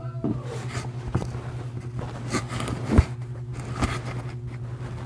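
Handling noise from a phone held in the hand: a few soft knocks and rustles, the loudest about three seconds in, over a steady low hum.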